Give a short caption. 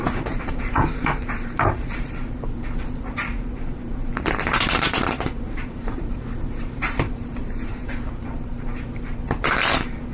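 A deck of tarot cards being shuffled by hand: scattered soft ticks and taps of cards knocking together.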